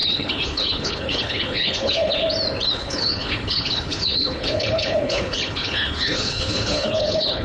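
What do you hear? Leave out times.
Caged Eurasian siskin singing.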